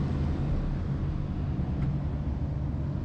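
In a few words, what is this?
semi truck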